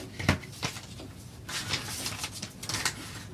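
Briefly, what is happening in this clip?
Cardboard and paper packaging of an Apple Watch sport band being handled with disposable-gloved hands: soft rustling and sliding as the card insert and band tray are pulled out.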